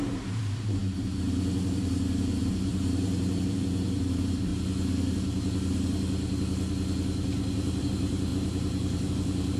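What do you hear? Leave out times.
Ford Mustang Mach 1's V8 running steadily through Magnaflow mufflers.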